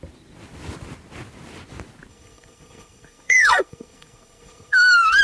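Two loud elk cow calls, high mews that slide steeply down in pitch: a short one about three seconds in and a longer one near the end, which wavers before falling. Faint rustling before them.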